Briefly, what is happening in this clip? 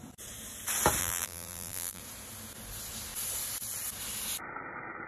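Masala of onions, tomatoes and green chillies sizzling in a hot pan as it is stirred, a steady frying hiss with a few sharp clicks of the spoon. The hiss changes level abruptly several times where short clips are joined.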